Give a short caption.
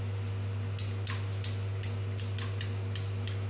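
Commercial espresso machine running.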